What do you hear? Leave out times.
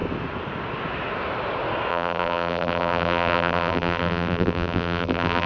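Boeing 737-800's CFM56-7B jet engines on final approach and landing.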